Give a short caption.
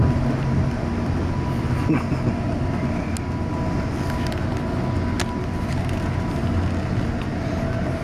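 Steady rumble of a moving commuter train heard from inside a 1978 Hawker Siddeley bilevel passenger coach.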